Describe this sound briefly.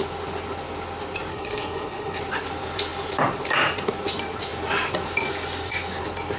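Chopsticks and tableware clinking against a stainless-steel pot and bowls during a meal: scattered short clinks and clatters.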